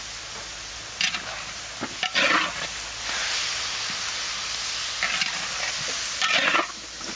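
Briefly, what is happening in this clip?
Food sizzling in a hot cooking pan while it is stirred, with a utensil scraping and knocking against the pan about a dozen times at irregular intervals.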